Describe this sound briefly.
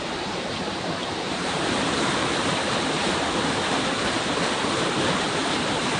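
Rushing water of a rocky jungle stream cascading over boulders, a steady rush.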